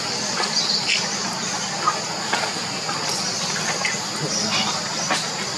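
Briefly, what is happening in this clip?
Steady high-pitched insect chorus droning in the background, with a few short sharp clicks scattered through it.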